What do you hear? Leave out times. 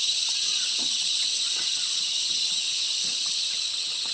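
Loud, steady chorus of cicadas: a dense, high-pitched shrill buzz that holds without a break.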